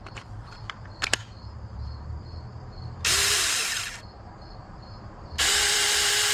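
Saker mini cordless electric chainsaw (20-volt, 4-inch bar) run twice with no load: a burst of about a second roughly three seconds in, then a run of about two seconds from about five and a half seconds in. Each time the motor spins up and winds down. Before that come a few sharp clicks as the battery pack is snapped into the saw.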